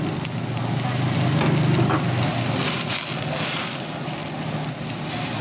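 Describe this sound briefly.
Water at a rolling boil bubbling and hissing steadily in a wok as pieces of raw grouper fish blanch in it.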